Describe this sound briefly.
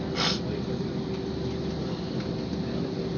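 Jet airliner's engines and airframe heard from inside the cabin while taxiing: a steady low rumble with a constant hum.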